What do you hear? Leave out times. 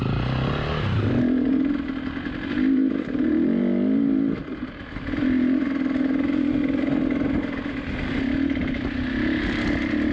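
A vehicle engine running hard at high, fairly steady revs, its pitch dipping briefly and picking back up several times.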